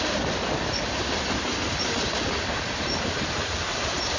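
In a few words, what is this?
freight train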